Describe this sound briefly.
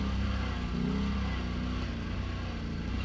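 ATV engine running under way at a fairly steady throttle.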